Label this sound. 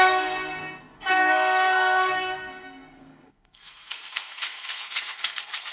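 horn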